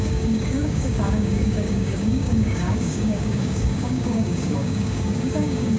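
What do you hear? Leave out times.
Bernina Express train running, heard from inside the carriage: a steady rumble with a constant hum, and people's voices talking over it.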